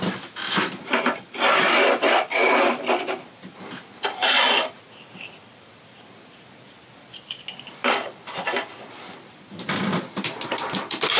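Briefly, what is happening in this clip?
Imaginext T-Rex plastic toy being handled and moved: scattered sharp plastic clicks and taps.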